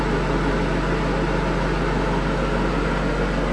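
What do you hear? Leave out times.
Steady mechanical hum: a low drone with even hiss over it, unchanging throughout, with no distinct knocks or other events.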